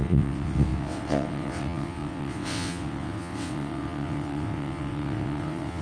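Small hard plastic Lego pieces clicking and clattering as they are handled and pressed together: a cluster of knocks in the first second, then a few lighter clicks and a short rattle about three seconds in. A steady low hum runs underneath.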